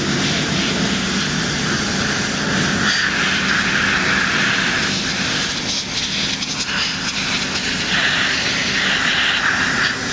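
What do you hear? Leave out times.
Hot-water pressure washer jet hissing steadily as it sprays greasy engine and gearbox parts.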